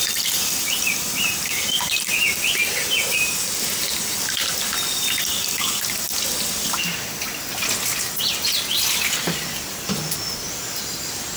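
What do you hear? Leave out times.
Food frying in a pan: a steady sizzle with scattered pops and clicks.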